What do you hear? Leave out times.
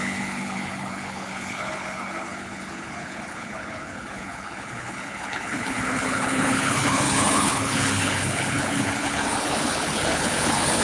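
Road traffic on a wet road: vehicle engines running and tyres hissing on the wet asphalt.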